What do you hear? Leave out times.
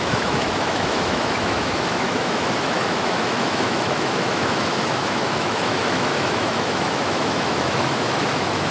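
River running with a steady, even rush of water.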